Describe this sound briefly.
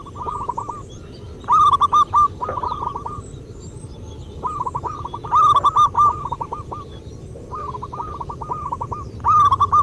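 Zebra doves (perkutut) cooing.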